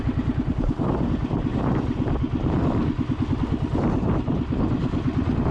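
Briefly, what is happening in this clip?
Motorcycle engine running under way, a fast, even pulsing beat with shifting load.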